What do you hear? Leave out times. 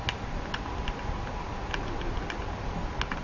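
Hybrid dwarf hamster gnawing a monkey nut's shell: faint, irregular small clicks and crunches, a few at a time, over a faint steady hum.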